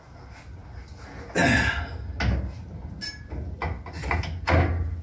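A few sharp metal knocks and clunks, two louder ones about one and a half seconds in and near the end, as a new spring shackle is worked into the eye of a Model A Ford pickup's leaf spring under spring-spreader tension.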